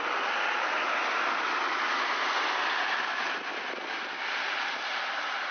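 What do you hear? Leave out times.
Road traffic passing on the main road.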